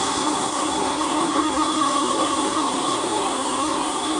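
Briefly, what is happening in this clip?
Electric pressure washer running steadily: its motor-driven pump hums at a constant pitch under the hiss of the high-pressure water jet spraying the truck's grille and hood.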